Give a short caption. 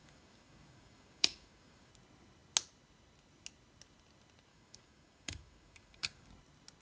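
Hard plastic model-kit parts of a Bandai SDW Heroes Gunpla clicking and snapping as they are pressed and fitted together: scattered sharp clicks, a few of them loud, with quiet gaps between.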